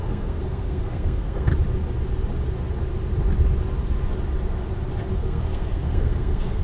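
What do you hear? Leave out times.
Cabin running noise of a Seibu 001 series Laview limited-express train at speed: a steady low rumble of wheels on rail under a constant hum.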